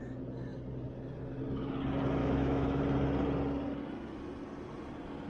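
Four-wheel-drive vehicle's engine running steadily as it drives over beach sand, heard from inside the cab, with a hum of tyre and road noise. The sound grows louder about one and a half seconds in and eases off again about two seconds later.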